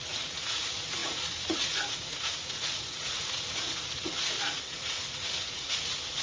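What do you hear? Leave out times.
Crumbled soya with onion and carrot sizzling steadily in a non-stick kadhai over a high gas flame, stirred and tossed with a spatula that scrapes against the pan at irregular intervals.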